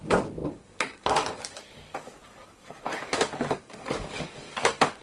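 Clear plastic film crinkling as it is peeled off a board-game box insert, with sharp clicks and knocks from the rigid plastic insert trays being handled, several times and irregularly.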